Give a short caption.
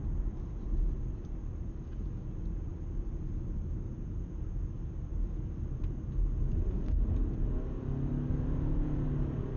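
Toyota Camry Hybrid on the move: a steady low rumble of road and drive noise.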